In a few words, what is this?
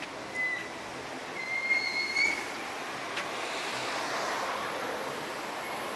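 vehicle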